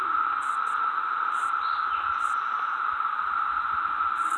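A steady, even hiss with a constant high note running through it, unchanging throughout.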